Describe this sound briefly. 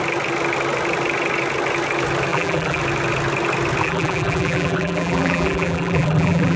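Toyota 2C four-cylinder diesel idling while its injection pump timing is being adjusted.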